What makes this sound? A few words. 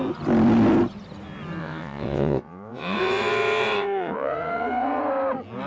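kitten, cattle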